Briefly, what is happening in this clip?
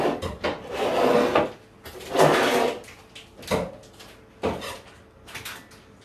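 Kitchen handling noises.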